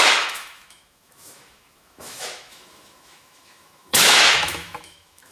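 Two loud, sharp bangs about four seconds apart, each dying away over about half a second, with fainter knocks between: the pyrotechnic charge of a seatbelt pretensioner firing.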